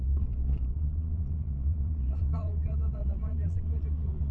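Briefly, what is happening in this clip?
Car cabin noise while driving: a steady low engine and road rumble.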